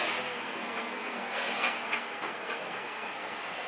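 Steam locomotive moving off: a loud blast of exhaust right at the start, then a steady steam hiss with two sharper chuffs around two seconds in.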